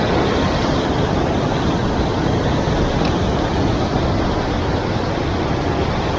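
Steady rush of sea surf washing against the rocks, an even continuous noise without separate splashes.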